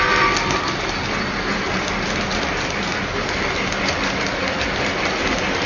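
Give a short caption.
A model steam locomotive's sound-system whistle blows.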